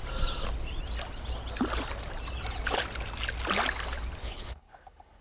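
Water splashing and sloshing as a hooked carp thrashes at the surface, with three sharper splashes, over a steady low rumble. The sound drops away abruptly near the end.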